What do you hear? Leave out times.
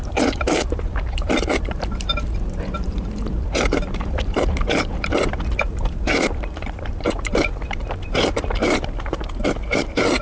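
A person eating noodles close to the microphone: slurping strands in and chewing, a string of short sharp mouth sounds at irregular intervals.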